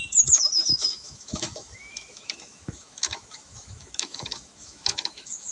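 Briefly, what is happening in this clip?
A small songbird twittering in quick chirping phrases in the background, over handling noise: low bumps and scattered short clicks as fingers work at the inverter's wiring.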